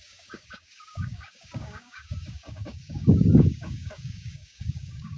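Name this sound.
duck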